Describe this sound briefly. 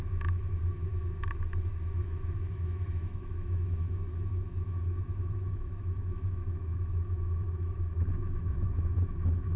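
Inside the cabin of a moving Perodua Bezza on a wet road: the steady low rumble of its 1.3-litre 1NR-VE four-cylinder engine mixed with tyre and road noise, with a few sharp clicks scattered through it.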